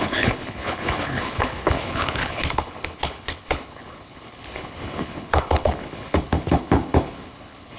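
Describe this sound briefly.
Keys being typed on a keyboard: quick, irregular clicking.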